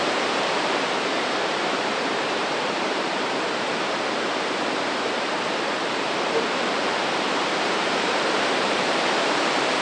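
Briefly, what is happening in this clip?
The Breitach mountain river rushing through its deep rock gorge: a steady, unbroken wash of fast water.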